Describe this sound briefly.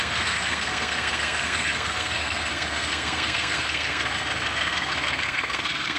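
Slow-moving freight train headed by Union Pacific diesel locomotives rolling past, a steady rumble and hiss of wheels on rail mixed with engine noise.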